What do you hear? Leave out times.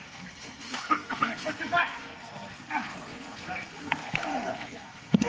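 Several people's voices talking and calling out at once, too indistinct for words.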